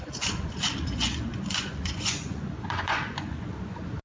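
Threaded battery cap of a pen-style fiber-optic visual fault locator being unscrewed by hand, giving a run of small irregular ticks and scrapes. A few sharper clicks come in the second half as the AA battery is drawn out of the metal tube.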